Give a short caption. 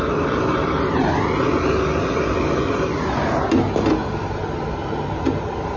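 Small hand-held propane torch burning with a steady hiss while it warms a plastic gas hose.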